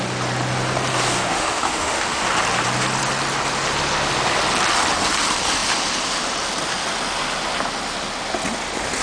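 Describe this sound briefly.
City street traffic on wet, slushy roads: a steady hiss of tyres and passing vehicles.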